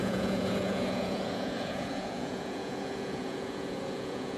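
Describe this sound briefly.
Simplicity upright vacuum cleaner running on a rug, a steady motor hum with a high whine that grows louder and softer as it is worked.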